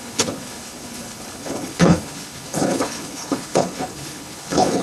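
Handling noises as a flashlight is moved against a plastic canister: one sharp knock about two seconds in, followed by a few softer knocks and rubs.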